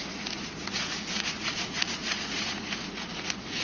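An isopropyl alcohol wipe rubbing across a laptop GPU die in quick, repeated strokes, scrubbing off old dried thermal compound residue.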